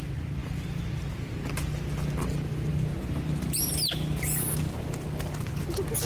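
Macaques scuffling, with a young monkey giving a shrill squeal that rises and falls about three and a half seconds in and another high call near the end, over a steady low rumble.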